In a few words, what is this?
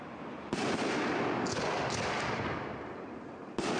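fireworks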